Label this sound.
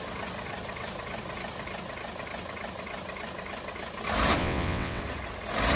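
truck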